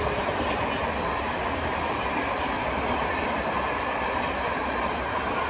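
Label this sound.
freight train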